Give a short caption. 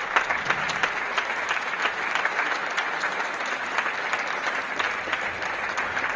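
Audience applauding.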